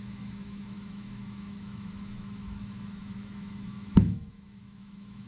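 Compressed air hissing into a 42x13.5R17 Super Swamper Irok tyre on a beadlock wheel through its core-less valve stem, over a steady hum. About four seconds in comes one loud bang as the tyre's back bead pops onto the rim and seats, and the hiss then drops away.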